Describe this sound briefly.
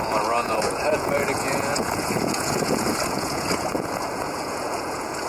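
A fishing reel's clicker ratcheting as line is pulled off the rod by hand, over a steady background hiss.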